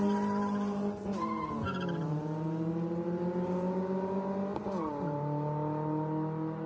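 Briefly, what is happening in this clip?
Drag cars launching from a standing start at full throttle.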